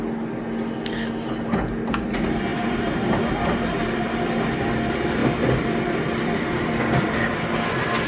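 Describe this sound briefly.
Office photocopier humming steadily while paper rustles and a few knocks sound as the original is laid on the scanner glass.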